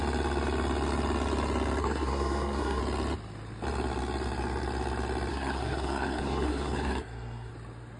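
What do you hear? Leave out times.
Diesel tractor engines, a three-cylinder Sonalika DI 50 and its opponent, running hard at full throttle, pulling against each other in a tug-of-war with black smoke pouring out. The engine note jumps abruptly several times.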